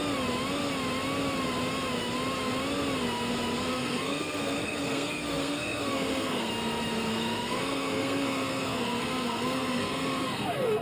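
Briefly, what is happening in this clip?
Pulling tractor's diesel engine running flat out under load, its steady note wavering slightly.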